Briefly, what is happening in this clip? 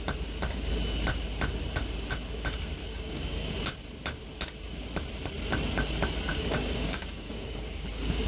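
Hand hammer striking a red-hot steel plier blank on a small anvil block.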